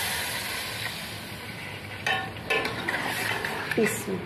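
Water poured into a pot of frying potato masala, hissing and sizzling as it hits the hot oil. About two seconds in a metal spoon starts stirring, scraping and clinking against the metal pot.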